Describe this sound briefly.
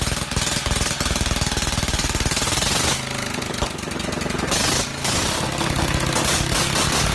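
Kubota single-cylinder engine converted from diesel to run on petrol, running with rapid hammering firing beats.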